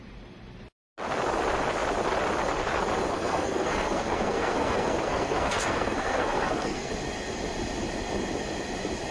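JR 185 series electric train running at speed: a steady, even rolling noise of wheels and rushing air. Just under a second in there is a brief dead gap, after which the noise comes back louder.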